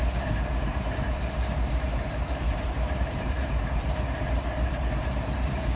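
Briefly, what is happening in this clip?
GE ES44AC diesel-electric locomotive's GEVO-12 V12 diesel idling steadily: a deep, even rumble with a constant hum above it.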